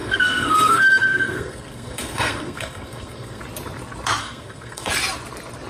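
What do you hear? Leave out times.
A metal spoon stirring meat and broth in a stainless steel pot, knocking sharply against the pot several times.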